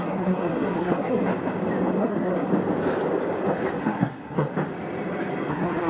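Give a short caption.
Nishitetsu electric train running at speed, heard from inside the passenger car: a steady rumble with a low hum, and now and then the clack of the wheels over rail joints.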